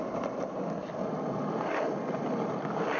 skating on a gentle downhill slope recorded with a zoom h6.